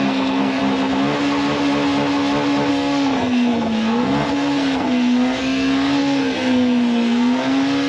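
Shelby GT350 Mustang's flat-plane-crank V8 held at high revs for a burnout, its note steady with small wavers and a brief dip about three and a half seconds in.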